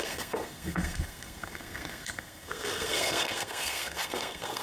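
Paper sheets and cardboard board-game pieces being handled in an open game box: scattered light taps and clicks, a sharper click a little past two seconds, and a rustle of paper around three seconds in.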